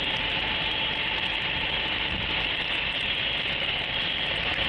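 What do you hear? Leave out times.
YS-F foam vacuum compressor machine running, its vacuum pump making a steady, loud, even machine noise with a high whine over it.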